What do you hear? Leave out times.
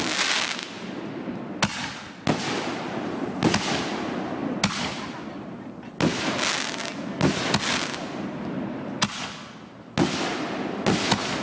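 Aerial fireworks bursting overhead.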